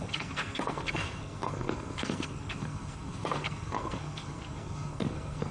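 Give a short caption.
Tennis rally on a hard court: a string of sharp ball strikes off racket strings.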